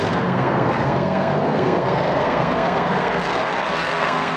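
Engines of a pack of three prototype race cars running at speed through a corner, several engine notes overlapping and rising and falling as they accelerate and lift.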